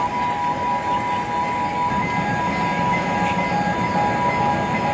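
Sri Lanka Railways Class M10A diesel locomotive running while standing still: a steady engine noise with a constant high whine.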